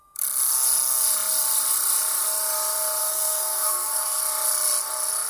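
Jooltool's spinning diamond grit disc grinding fired glass enamel on a metal pendant: a loud, steady grinding whine with hiss that starts suddenly under half a second in, as the piece is pressed to the disc. Before that only the motor's faint running tone is heard.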